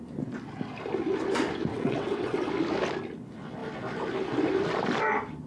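A stream of urine splashing into toilet bowl water, swelling and easing, then falling away near the end.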